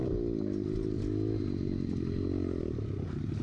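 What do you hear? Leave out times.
Kawasaki KLX110 pit bike's small four-stroke single-cylinder engine running under the rider on a dirt trail, its pitch rising and falling again and again as the throttle is worked through corners and bumps.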